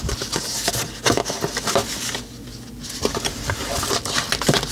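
Paper and thin card rustling as a folded instruction sheet is opened out and the sheets inside are slid out, with scattered sharp taps and clicks, the loudest about two seconds in.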